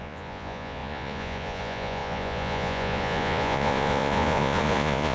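Class 47 diesel locomotive 47853, its Sulzer V12 engine getting steadily louder as it approaches along the track. It is loudest about five seconds in, then cuts off suddenly.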